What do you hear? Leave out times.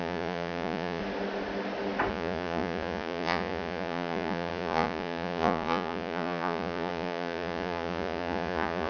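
A steady machine hum with several fixed pitches, like a fan motor running.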